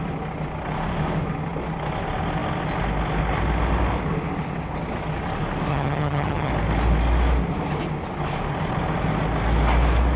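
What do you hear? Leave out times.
Passenger train running along the track, heard from an open window of the car: a steady drone and the rumble of the running gear.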